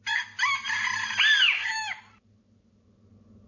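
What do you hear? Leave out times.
Domestic chickens calling: a short rising-and-falling squawk.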